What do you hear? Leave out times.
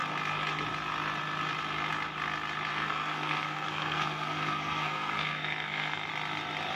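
Wood planer machine running steadily, a hum with a whine above it, as boards are fed across its cutter head and planed.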